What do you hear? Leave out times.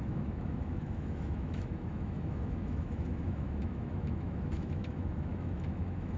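Steady low rumble of a running car, heard inside its cabin.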